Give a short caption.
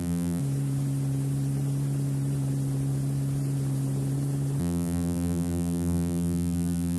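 Personal watercraft (jet ski) engine and jet drive running steadily under way, with a strong even hum.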